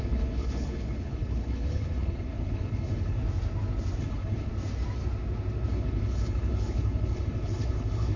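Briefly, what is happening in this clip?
Diesel locomotive air horn heard from inside the cab of an EMD WDP4 (GT46PAC) running at speed. It gives two short blasts.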